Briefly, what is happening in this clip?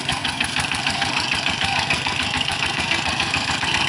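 Single-cylinder diesel engine of a two-wheel walking tractor running with a steady, rapid pulsing beat while it pulls a loaded trailer through mud.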